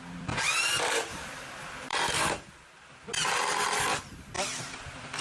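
Power drill/driver running screws into a wooden bed-frame rail in several short bursts, about five. The motor whirs up and back down in pitch with each burst, with short pauses between screws.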